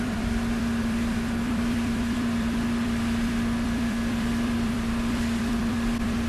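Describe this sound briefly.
Boat's outboard motor running at a steady speed with the boat under way: a constant even drone whose pitch does not change, over a low rumble.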